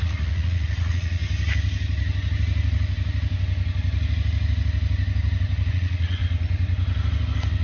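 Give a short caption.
An engine idling steadily with a fast, even low pulse, and a few faint clicks over it.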